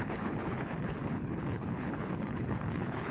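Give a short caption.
Strong wind buffeting the microphone: a loud, continuous rumble that flares up in gusts.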